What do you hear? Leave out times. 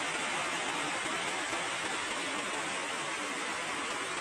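Steady rain falling on corrugated metal roofs and a garden, an even, unbroken hiss.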